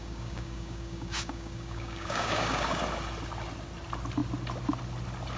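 Water splashing at a pond surface as farmed snakehead fish rise and strike at floating feed pellets, with a louder rush of splashing about two and a half seconds in.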